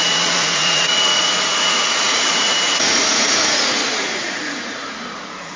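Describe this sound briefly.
DeWalt 125 mm random orbit sander with a shop vacuum drawing dust through its hose, running steadily on a stripped wooden board.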